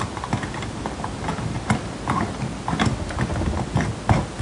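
A light bulb being screwed into a round white lamp-holder socket: a run of small, irregular clicks and scrapes from the bulb's screw base turning in the holder, several a second.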